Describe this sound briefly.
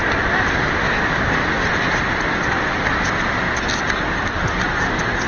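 Swollen flood river rushing past: a steady, even noise of fast, churning muddy water.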